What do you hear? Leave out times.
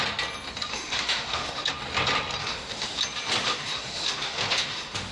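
Workshop metalworking presses clanking.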